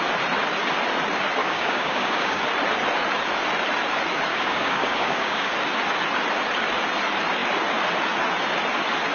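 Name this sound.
water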